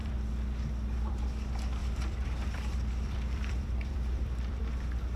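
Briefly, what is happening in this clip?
A steady low hum dominates, with faint scattered rustles and a few small clicks over it.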